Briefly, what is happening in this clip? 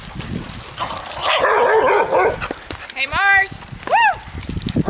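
Several dogs barking and yipping in short bursts as they chase each other in play, over a steady low rumble.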